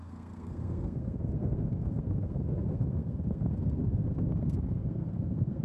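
Supercharged Toyota Land Cruiser FZJ80's straight-six engine running steadily as the truck drives past on a dirt track. About half a second in it gives way to loud wind buffeting on the microphone, mixed with engine and tyre noise from the moving truck.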